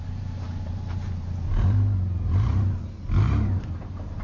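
A four-wheel-drive's engine runs low and steady, then is revved hard in four surges from about two seconds in, each rising and falling in pitch, as the vehicle is driven over a rutted off-road track.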